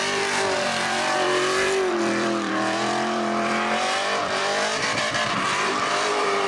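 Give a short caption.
LS V8 drift car revving up and down as it slides, its tyres squealing.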